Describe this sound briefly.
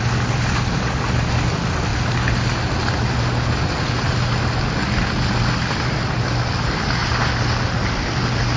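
Steady outdoor ambience of wind and lapping water, with a constant low hum underneath.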